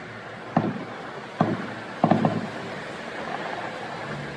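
Fireworks shells bursting overhead: a string of sharp booms about a second apart, the last two in quick succession, each trailing off briefly.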